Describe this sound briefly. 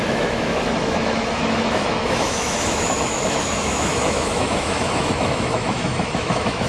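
JR Freight container train running through a station.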